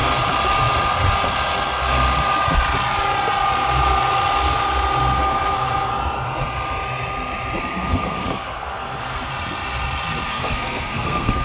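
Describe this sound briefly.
Kubota 21 hp mini tractor's diesel engine running steadily while pulling a seed drill through tilled soil.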